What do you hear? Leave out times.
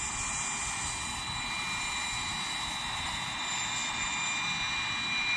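Wren 44i model turboshaft turbine driving an RC helicopter's main rotor in flight: a steady high turbine whine over the rotor's whoosh, with slow shifts in pitch as the helicopter moves about.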